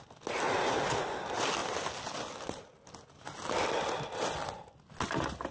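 A hiker's footsteps crunching and rustling through dry leaf litter on a forest trail, in two long stretches with a few sharp clicks between them.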